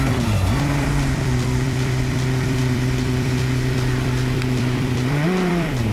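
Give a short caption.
Single-cylinder two-stroke 25cc petrol engine of a ROVAN Baja RC buggy, heard close up from on board.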